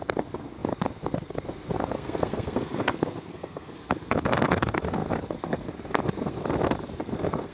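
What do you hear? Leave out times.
Wind buffeting the microphone of a camera carried on a moving vehicle, crackling and gusting unevenly over the rumble of the ride.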